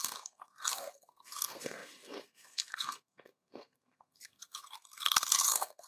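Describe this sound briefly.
Crispy yam chips crunching and being chewed close to the microphone.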